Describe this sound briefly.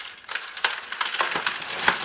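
Thin glass stringers and glass chips being scooped off a floor with a shovel and tipped into a bucket: scraping and a crunching, tinkling rush of glass in several scoops.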